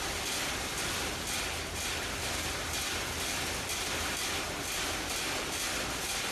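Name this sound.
cage bars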